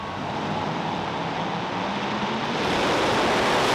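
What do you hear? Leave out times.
Competition pulling tractor engines running at full power, loud, with the engine note bending up and down.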